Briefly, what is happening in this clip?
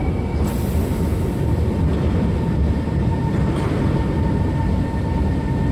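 Siemens C651 metro train with GTO-VVVF inverter drive pulling away from an underground platform.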